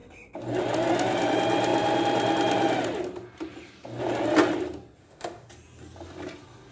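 Electric sewing machine stitching fabric: one steady run of about three seconds, then a second short burst of about a second, followed by faint clicks of handling.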